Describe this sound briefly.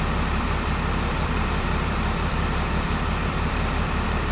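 Caterpillar 3126 inline-six turbo diesel engine running steadily at a constant speed.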